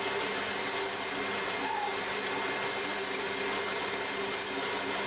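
Potter's wheel running with a steady hum while wooden ribs rub against the wet clay wall of a thrown vase, pressed together from inside and outside to stretch the clay outward.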